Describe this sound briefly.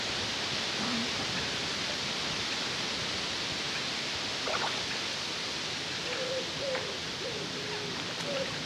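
Steady hiss of wind through trees and reeds, slowly swelling.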